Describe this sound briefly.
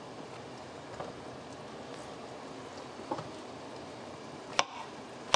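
Diced salt pork and garlic sizzling steadily in a frying pan while sliced mushrooms go in, with a few sharp knocks and taps against the pan along the way.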